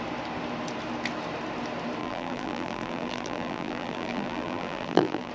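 Thick lotion-and-water mix pouring from a plastic bowl into a plastic bottle with soft squishing, over a steady background hum. A sharp knock comes about four and a half seconds in, with a few lighter knocks just after, as the bottle is handled.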